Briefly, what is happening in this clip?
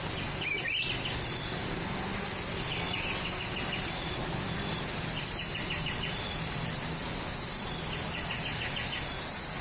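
Insects chirring in a steady outdoor chorus.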